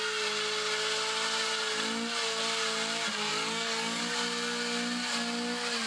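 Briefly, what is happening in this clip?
A car engine held at high revs during a burnout, with the spinning tyres squealing on the asphalt.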